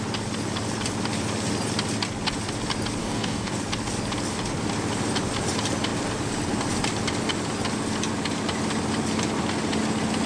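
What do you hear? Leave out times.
Vintage Massey-Harris self-propelled combine harvester working under load as it cuts and threshes cereal: a steady engine hum with a constant dense clatter and rattle from the cutter bar and threshing gear.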